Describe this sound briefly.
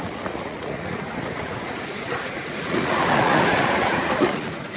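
Sea water rushing and splashing along a sailboat's hull under way in open ocean, with wind buffeting the microphone.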